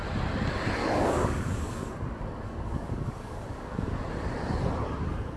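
Wind buffeting the microphone during a bicycle ride, a steady low rumble. A louder rushing swell comes about half a second in and cuts off sharply about a second later.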